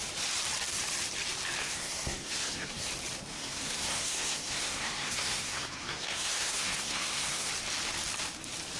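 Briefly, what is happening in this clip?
Leaves and branches rustling and crackling in irregular surges as western black crested gibbons move through the tree canopy.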